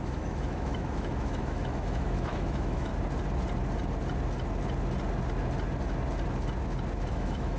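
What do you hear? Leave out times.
Diesel locomotive engine running steadily as the train moves slowly along the sidings.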